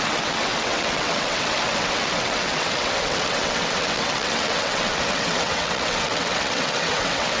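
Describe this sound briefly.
Steady rush of Big Spring's outflow tumbling over rocks in whitewater rapids.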